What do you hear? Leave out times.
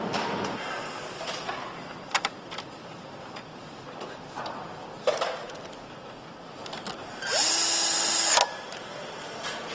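Motorcycle assembly-line noise.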